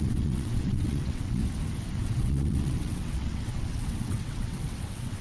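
Rolling thunder rumbling low over steady rain, swelling about half a second in and again about two and a half seconds in, then easing off. A steady high chorus of crickets runs underneath.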